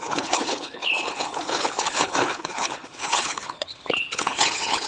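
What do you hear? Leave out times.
Scale RC rock crawler's tyres crunching and grinding over loose limestone rubble, in irregular bursts as it crawls up the rocks.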